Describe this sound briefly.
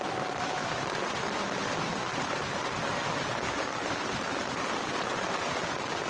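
Steady rain falling on garden foliage and paving, an even hiss with a few sharp taps scattered through it.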